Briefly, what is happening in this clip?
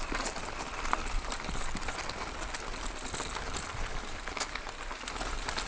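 Mountain bike ridden along a rough trail: tyres rumbling over the ground and the bike rattling with many small clicks and knocks, over a steady low wind rumble on the action camera's microphone.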